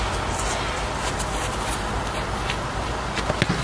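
A single sharp thud near the end as a boot kicks an Australian rules football, over a steady low rumble.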